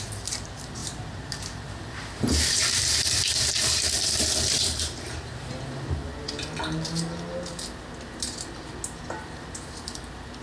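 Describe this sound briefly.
Kitchen prep noises of garlic being readied and added to a stainless-steel bowl of seasoned chicken wings: a scatter of small clicks and taps with a couple of low knocks.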